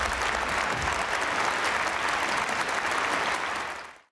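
Large audience applauding with steady clapping, fading out about four seconds in.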